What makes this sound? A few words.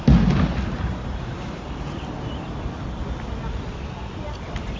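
impact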